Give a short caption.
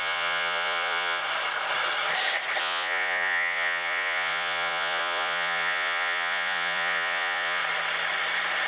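Compressed air at 50 PSI blasting from an air blow gun through a 3D-printed air-powered turbine coupled to a 120 mm propeller: a loud rushing hiss with a steady whine of the spinning rotor.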